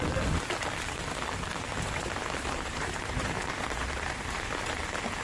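Steady rain falling, heard as an even hiss dotted with many small drop ticks.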